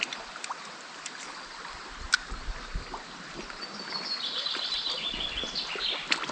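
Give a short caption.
Packraft on a shallow river: running water with light knocks and splashes of paddling.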